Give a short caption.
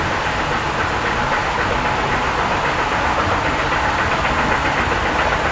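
Escalator running as it carries the rider up: a steady mechanical hum and rumble.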